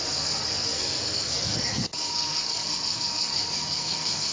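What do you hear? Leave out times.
Steady, finely pulsing chirring of cicadas over a low background rumble.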